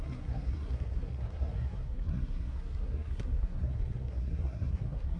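Steady low rumble of a small fishing boat at sea, with a few faint clicks.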